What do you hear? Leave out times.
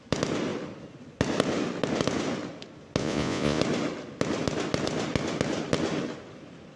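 Aerial fireworks bursting overhead.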